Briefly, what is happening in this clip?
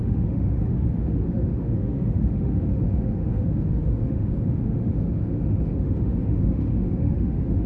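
Airbus A320 cabin noise in flight: a loud, steady rumble of engines and rushing air.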